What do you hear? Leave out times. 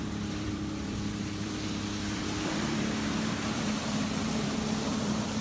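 Jet ski engine running at speed, a steady drone, with rushing wind and water spray over it.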